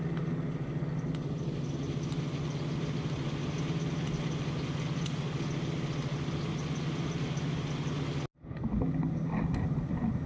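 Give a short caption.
TIG welding on a steel frame.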